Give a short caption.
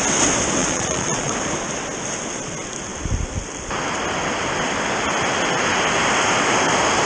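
Whitewater rapids on a river, heard from a kayak running them.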